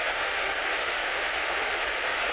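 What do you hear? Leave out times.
Steady hiss on the aircraft's radio and intercom audio.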